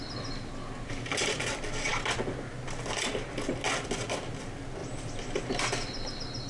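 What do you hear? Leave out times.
Fox squirrel scrabbling on a swinging wooden and plastic cutting-board feeder shield.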